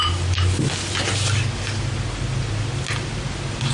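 A few light clicks and taps of oracle cards being handled and drawn from the deck, over a steady low hum.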